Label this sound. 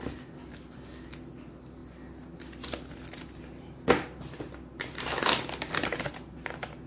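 candy wrapper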